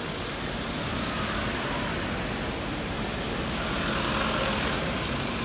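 Street traffic noise, with a car passing close by about four seconds in.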